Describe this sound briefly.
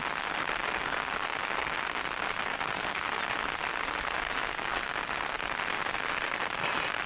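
Light rain falling: a steady patter of many small drop ticks.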